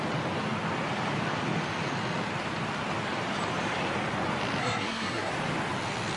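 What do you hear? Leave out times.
Strong wind blowing steadily through bare trees in a snowstorm, an even noise with no gaps.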